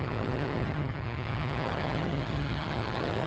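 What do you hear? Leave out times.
Wind buffeting the microphone and water rushing along the hull of a moving river cruise boat, over a steady low hum from the boat's engine.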